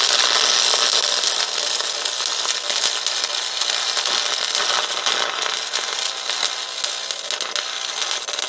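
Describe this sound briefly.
Stick welding arc running a bead on scrap steel.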